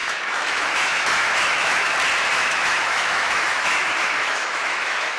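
An audience applauding: steady clapping that breaks out as the speech ends and begins to thin near the end.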